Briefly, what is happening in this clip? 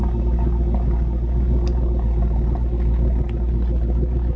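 Boat's inboard engine running steadily, heard right at its wet exhaust outlet at the waterline.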